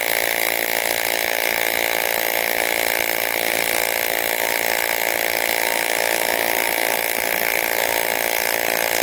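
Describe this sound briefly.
AC TIG welding arc on aluminum pipe, a steady, unbroken buzz as the weld bead is run.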